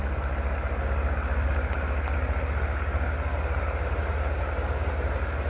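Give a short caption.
Two-car diesel railbus approaching and passing close by: engine and wheel noise building.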